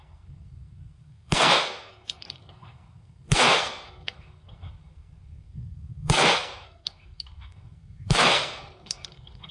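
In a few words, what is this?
pistol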